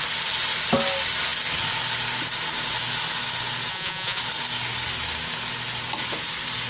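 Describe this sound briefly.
Cut string beans sizzling as they are sautéed in hot oil in a metal wok, with a ladle scraping and knocking against the pan now and then. The sizzle is loudest just after the beans go in and slowly dies down.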